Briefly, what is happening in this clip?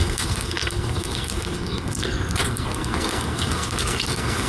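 Small wood fire crackling and flaring in a Bushbox XL folding wood stove as broken wooden clothespins catch: irregular sharp crackles and pops over a soft flutter of flame.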